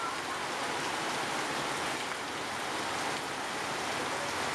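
Heavy rain falling steadily on wet brick paving, a dense, even hiss of splashing drops.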